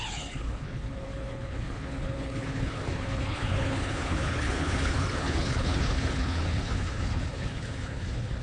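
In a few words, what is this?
cat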